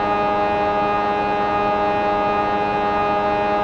Sound effects > Other mechanisms, engines, machines
BPSN-5U2 head end power unit sound (+cabin vent low)
The distinctive hum heard from stopped 81-717 subway trains on the Moscow Metro (and other Soviet subway systems). It is produced from the BPSN-5U2 "auxilliary power supply unit", which is a static inverter that converts 750V DC from the third rail into 80V DC for the control systems and 230 V AC 50Hz for the interior lights. The hum is produced by the secondary converter inside the BPSN block, which produces alternating current (the primary converter is just a DC transformer and doesn't produce much noise). The sound of the cabin ventilator on low power can be heard. Not a recording.